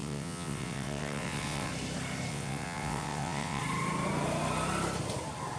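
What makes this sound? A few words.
vehicle engine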